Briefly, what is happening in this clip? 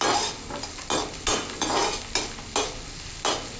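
Chopped onions sizzling as they fry in hot ghee in an aluminium kadhai, softening. A long perforated metal spoon scrapes and clanks against the pan as they are stirred.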